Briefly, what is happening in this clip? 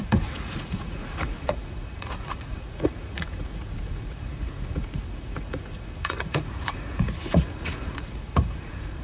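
Scattered light taps and clicks of stamping tools being handled: a round ink pad tapped onto a clear stamp on the hinged lid of a stamp positioner.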